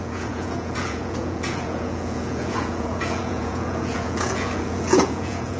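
Stainless steel dome lid clanking once as it is lifted off a flat-top griddle, about four and a half seconds in, over a steady kitchen machine hum with a few faint metal clicks of tongs.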